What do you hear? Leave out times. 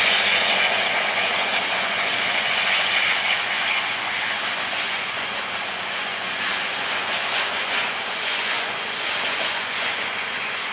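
A diesel locomotive passing.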